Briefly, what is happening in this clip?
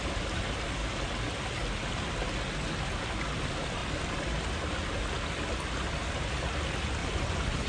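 Water of a pondless waterfall spilling over stacked stone ledges.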